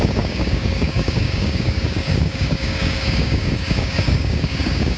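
Cylinder honing machine running, its hone grinding inside an engine block's cylinder bore: a steady, rough mechanical noise.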